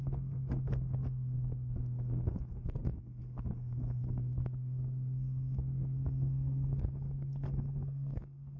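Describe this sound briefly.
Motorcycle engine running steadily at cruising speed, its low drone shifting slightly in pitch and dipping briefly a few times, with wind buffeting the microphone throughout.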